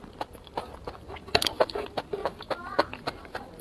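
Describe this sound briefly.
Close-miked eating of enoki mushrooms in chili sauce.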